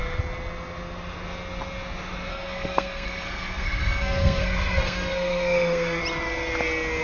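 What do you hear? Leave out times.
Small electric RC model airplane's motor and propeller whining steadily as it flies overhead, the pitch drifting slightly up and down.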